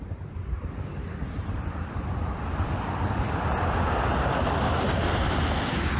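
A car going by on the road, its tyre and engine noise swelling to a peak about four to five seconds in and then fading, over a low rumble of wind on the phone's microphone.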